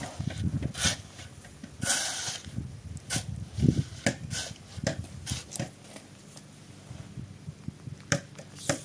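A steel shovel scraping and digging into a heap of sand, in a run of short scrapes and knocks with one longer scrape about two seconds in.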